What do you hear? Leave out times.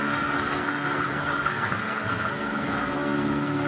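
Aviva 1.5 hp electric motor pump running steadily, pumping against a shut ball valve as the line pressure builds toward about 35.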